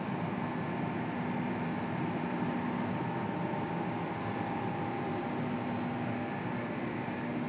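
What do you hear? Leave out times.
Hydroelectric power-house generating machinery running: a loud, steady whirring drone with a few steady whining tones in it, the sign of a unit turning under water flow released from the dam.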